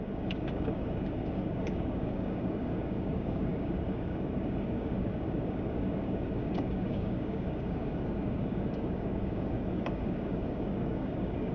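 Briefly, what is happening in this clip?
Steady running hum of a parked car, heard from inside the cabin.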